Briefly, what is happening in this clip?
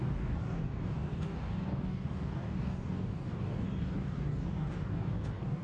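Boeing 737-800's CFM56-7B turbofan engines at takeoff power, a loud steady deep rumble heard from behind as the airliner rolls away down the runway. A few faint short high chirps sound over it.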